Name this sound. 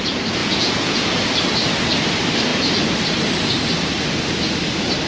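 bird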